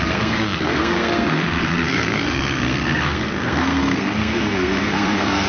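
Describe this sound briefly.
Motocross dirt bike engines racing on a dirt track, revving up and dropping back over and over as the riders accelerate, shift and brake through the turns.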